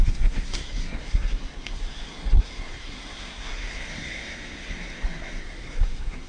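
Ocean surf washing up over wet sand, with wind buffeting the microphone in low rumbles and a heavy thump about two and a half seconds in, another smaller one near the end.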